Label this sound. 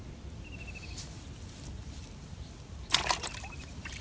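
water splash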